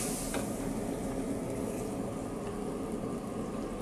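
Rice noodles stir-frying in a steel wok: a steady roar under a sizzle, with one short clink of the ladle about half a second in.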